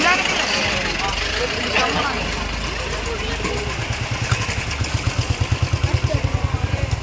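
An engine idling with a low, fast, even throb that grows louder about halfway in, under the chatter of a crowd.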